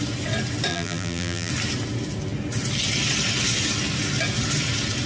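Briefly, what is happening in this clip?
Wild boar steak sizzling in margarine and oil in a cast-iron skillet, with metal tongs clicking against the pan a few times.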